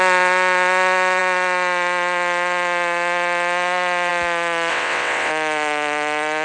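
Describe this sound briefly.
Chainsaw with a hand-filed chain bucking a log, held at a steady high engine note under full throttle.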